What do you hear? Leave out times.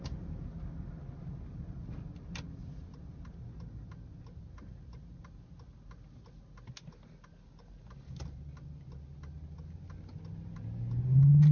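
Chevy 5.3L V8 with a cold air intake, heard from inside the cab while driving.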